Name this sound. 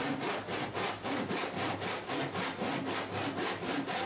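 hand saw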